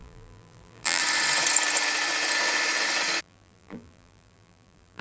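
Bench drill press running and drilling into steel bar. It starts suddenly about a second in, runs steadily for about two seconds and cuts off abruptly, followed by two faint ticks.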